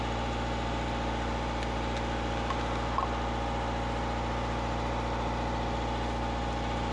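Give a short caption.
A boat's engine running steadily: a constant drone with a few held tones underneath.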